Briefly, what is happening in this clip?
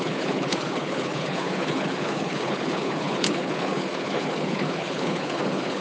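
Heavy storm rain pouring down, a steady dense hiss, with a couple of sharp ticks.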